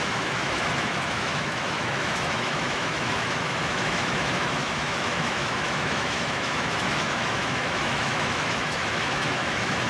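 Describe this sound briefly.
Heavy rain pouring steadily onto tree leaves: a dense, even hiss scattered with faint ticks of drops striking.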